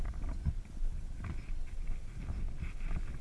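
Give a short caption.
Backpack and gear scraping and knocking against sandstone walls while squeezing through a narrow slot canyon.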